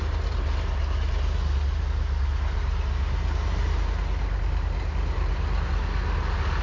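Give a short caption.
Heavy vehicle engine running with a steady low rumble.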